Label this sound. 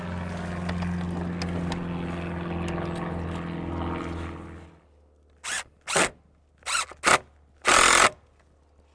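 cordless drill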